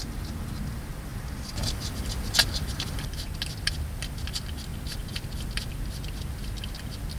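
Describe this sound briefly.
A European hedgehog feeding: quick runs of small clicking, smacking chews in bunches, over steady low background noise.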